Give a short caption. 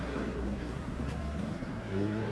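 Street traffic passing close by: motor scooters and a car driving past, engines running.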